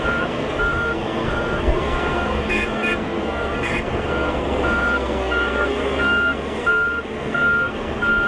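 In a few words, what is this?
backup alarm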